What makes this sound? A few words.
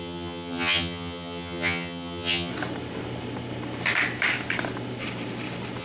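knocks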